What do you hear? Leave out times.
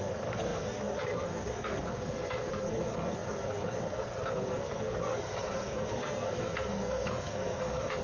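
Electric mixer running steadily as it kneads a stiff fresh egg-pasta dough, with a grinding, rasping churn.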